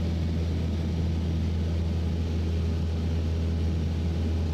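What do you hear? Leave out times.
Cessna light aircraft's piston engine and propeller heard from inside the cabin in steady flight: a loud, even drone that does not change.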